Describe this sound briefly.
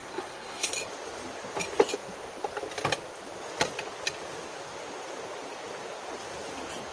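Steady rushing of a large river flowing past.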